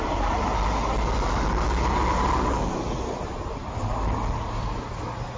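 Road traffic passing close, a coach's diesel engine rumbling by among cars, loud from just after the start.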